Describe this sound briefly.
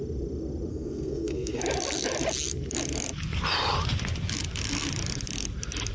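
Spinning reel in a fight with a large Chinook salmon: short zipping scrapes from the reel a few times.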